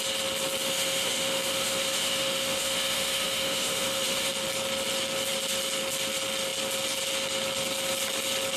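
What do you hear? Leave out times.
Stick-welding arc on stainless steel burning continuously as a vertical-up cover pass is laid: a steady crackling hiss without breaks, with a steady whine underneath.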